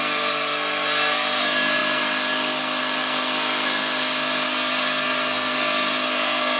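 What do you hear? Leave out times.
Fox-body Ford Mustang's engine held at high revs through a burnout, its rear tyres spinning in thick smoke.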